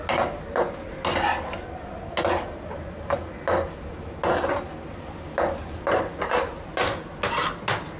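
Metal slotted spatula clinking and scraping against a metal wok while stirring chicken pieces, roughly two sharp clinks a second at uneven intervals.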